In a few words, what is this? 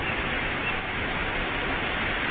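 microphone noise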